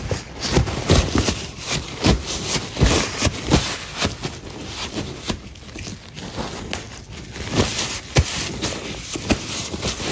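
Greasy work gloves being wiped off: faint, irregular rustling and crinkling with scattered small clicks.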